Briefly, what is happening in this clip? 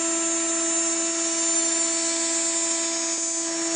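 CNC router spindle running with a steady whine as its bit cuts through a high-pressure laminate (HPL) sheet.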